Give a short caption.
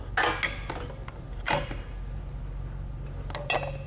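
Handful of sharp metal clinks and knocks, a couple with brief ringing, as a hydraulic ram is set on a steel bracket and its hose coupler is fitted.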